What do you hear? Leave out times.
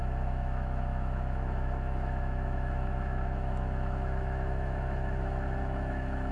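Outboard motor of a river boat running steadily under way.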